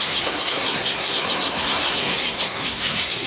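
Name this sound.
birds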